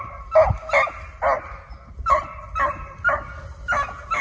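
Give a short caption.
Beagles baying as they run a rabbit's trail.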